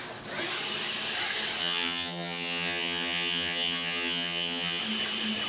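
Early-1960s blender with a stainless-steel jar running steadily, pureeing cantaloupe with vanilla ice cream into a thick soup. About two and a half seconds in, its sound settles into a steady, even hum.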